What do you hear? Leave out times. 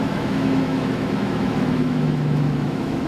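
Cabin sound of a 2010 Nova Bus LFS city bus under way: its rear-mounted diesel engine and transmission drone steadily, the pitch rising and falling as the bus changes speed.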